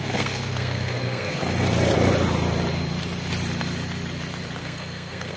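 A motor vehicle's engine hum that swells to its loudest about two seconds in, then slowly fades, as a vehicle passes.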